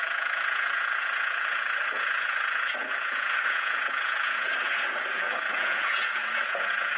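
Tractor engine running steadily while its front loader works, with a few faint clatters of stones tipping out of the loader bucket.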